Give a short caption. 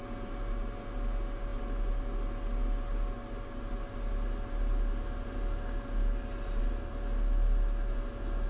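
Amplitrex AT1000 tube tester running its automatic test on an ECL82's pentode section. It makes a steady mechanical hum: one constant mid-pitched tone over a low rumble that wavers in strength.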